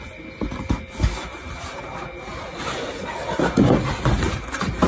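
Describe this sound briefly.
Handling a rigid cardboard presentation box.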